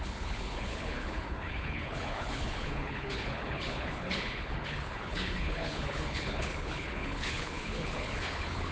S+U Innsbrucker Platz - S+U Innsbrucker Platz, station entry
10.09.2008 16:20
S + U Bahn Innsbrucker Platz, entry area, 1 coffee + muffin, noisy radio at the coffee stand.
Berlin